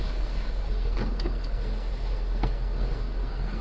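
Electric motor of the second-row seat in a 2022 Mercedes GLE350 whirring steadily as the seat drives forward for third-row entry, with a few faint clicks.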